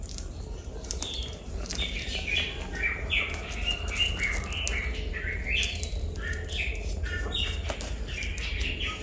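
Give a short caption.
Small birds chirping continuously in a dense run of short, quick notes, with a few light clicks mixed in.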